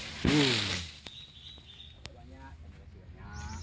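A sharp click, then a short, loud call that falls in pitch over about half a second, over a rustling hiss that fades within a second. Faint voices and a couple of light clicks follow.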